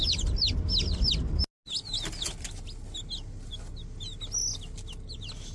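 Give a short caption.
A box of ten baby chicks peeping: many quick, high, downward-sliding peeps overlapping over a low rumble.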